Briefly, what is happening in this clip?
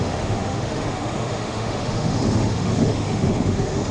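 Taiwan High Speed Rail 700T trainset pulling slowly away from the platform.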